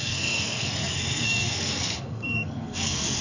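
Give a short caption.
Radio-controlled model bulldozer working.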